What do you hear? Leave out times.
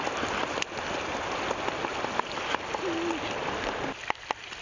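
Giant river prawns sizzling in a pan over an open wood fire, a steady frying hiss full of sharp crackles and pops.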